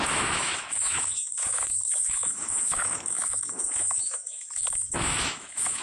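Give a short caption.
Rough outdoor noise on the phone microphone, heard in short stretches that start and stop abruptly, over a steady high-pitched hum.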